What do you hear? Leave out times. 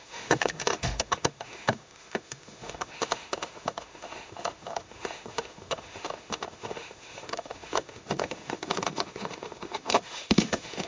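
Irregular clicks, rattles and clatter of a hand tool and plastic trim being worked under a car's dashboard.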